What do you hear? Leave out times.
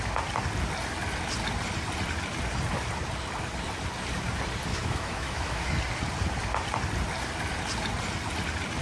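Shoreline ambience: wind and small waves washing against a rocky, mangrove-lined shore.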